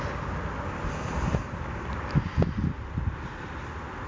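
Wind rumbling unevenly on a handheld camera's microphone outdoors, with a few faint knocks near the middle.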